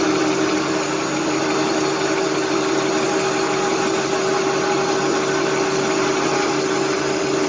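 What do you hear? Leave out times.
OX SB-800 band sawmill running steadily, its band blade cutting lengthwise through a log to slice off a board, with a steady hum of a few tones under the cutting noise.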